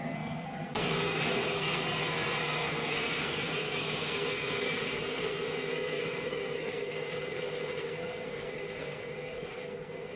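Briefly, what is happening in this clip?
Ride-on scale locomotive running steadily as it pushes a wedge snow plow along track covered in icy, crusted snow, a mix of motor hum and the noisy scrape of plowing.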